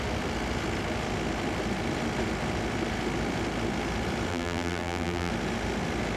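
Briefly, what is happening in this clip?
Steady running rumble of a vehicle travelling along a railway track, engine-like and unbroken.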